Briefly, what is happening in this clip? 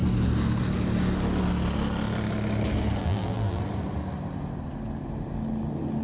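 Outboard motor running at speed, pushing a small jon boat across the water.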